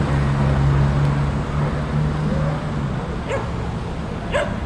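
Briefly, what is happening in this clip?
City street ambience: traffic running on the street beside the plaza.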